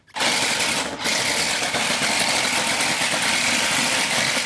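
Monster Jam Megalodon toy RC monster truck driving on a hardwood floor: its small electric drive motors whir loudly and its foam tyres run on the boards. It drops out briefly just after the start and again about half a second in, then runs steadily until it stops at the end.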